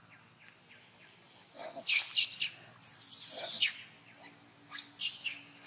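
Young long-tailed macaque screaming: runs of high-pitched squeals, each rising and falling quickly, starting about two seconds in and coming again around five seconds and near the end.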